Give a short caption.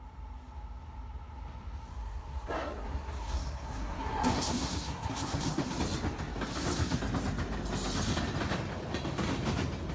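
A Norfolk Southern freight train approaching with its horn sounding.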